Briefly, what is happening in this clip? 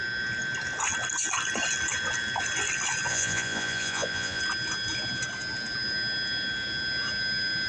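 A dog wading and splashing through shallow pond water.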